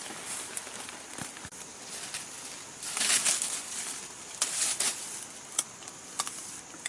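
Leafy shrub branches rustling and twigs snapping as they are pulled and fruit is picked by hand, with a loud rustle about three seconds in and a few sharp snaps after.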